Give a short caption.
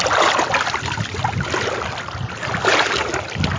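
Water splashing, sloshing and dripping as a fishing net is hauled up out of shallow lake water, in irregular bursts.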